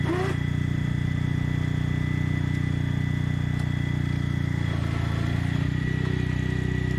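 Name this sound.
lawn tractor engine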